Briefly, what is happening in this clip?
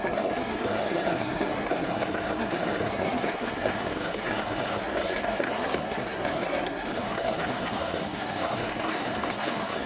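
AGR-CH250 multi-purpose grass chopper (pencacah rumput) running steadily, with a loud, even mechanical drone from its engine and spinning cutter.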